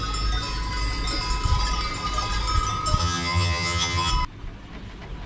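Many small bells ringing together in a dense, continuous jangle of overlapping tones. They cut off abruptly about four and a half seconds in, leaving a quieter outdoor hiss.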